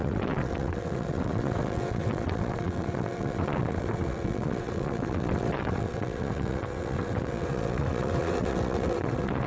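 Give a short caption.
Kymco quad bike's engine running steadily as it rides along, with wind buffeting the microphone in gusts.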